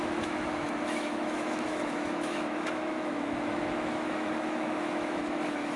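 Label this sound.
forest harvester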